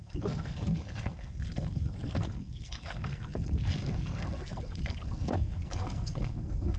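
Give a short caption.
Small waves lapping and slapping against a drifting jet ski's hull, with wind buffeting the microphone and scattered light knocks and clicks throughout.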